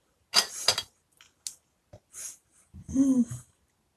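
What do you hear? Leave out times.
A person eating a pastry tartlet: chewing and breathing through the nose in short hissy bursts.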